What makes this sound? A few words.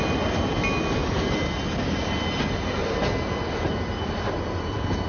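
train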